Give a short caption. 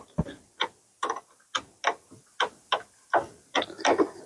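Ratcheting box-end wrench clicking as it is swung back and forth to tighten a bolt at a truck battery.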